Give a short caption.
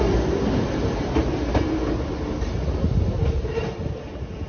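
Hakone Tozan Railway electric train running, heard on board: a steady rumble with a faint motor hum and a few wheel clicks.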